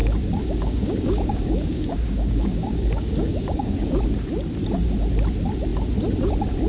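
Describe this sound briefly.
Continuous bubbling, gurgling water over a low rumble: an underwater ambience of rising bubbles and moving water.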